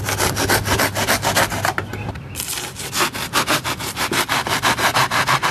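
Serrated kitchen knife sawing through cured expanding spray foam in quick back-and-forth strokes, several a second, with a brief pause about one and a half seconds in before the sawing resumes.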